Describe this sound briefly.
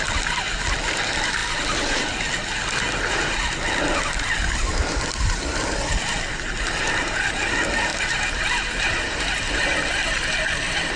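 Water lapping and sloshing gently against a small boat's hull, in soft irregular swells over a quiet hiss.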